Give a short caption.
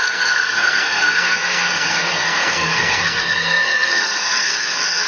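Small benchtop bandsaw running with a steady whine.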